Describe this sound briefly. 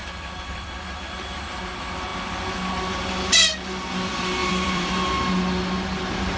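2TE116U diesel locomotive hauling a freight train, approaching and passing close by, its diesel engine droning steadily and growing louder.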